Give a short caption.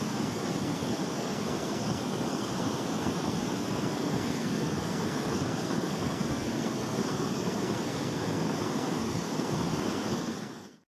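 Fast-flowing stream water rushing steadily, loud and unbroken.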